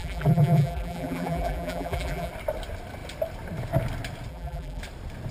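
Muffled underwater sound of a spearfisher swimming down: a short low whoosh of water about half a second in, then faint water hiss with scattered small clicks.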